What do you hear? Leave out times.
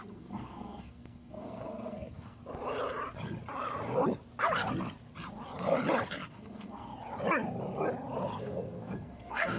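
A Yorkshire terrier and a husky growling and barking at each other as they fight.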